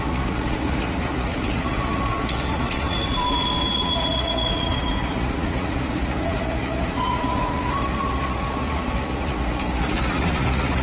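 CC 201 diesel-electric locomotive moving off slowly at the head of a passenger train: its diesel engine gives a steady low drone, over which thin squeals from the wheels waver in pitch. A few sharp clicks come about two seconds in and again near the end.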